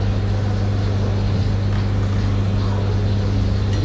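Steady low electrical hum, deep with a fainter overtone above it, under a faint even hiss.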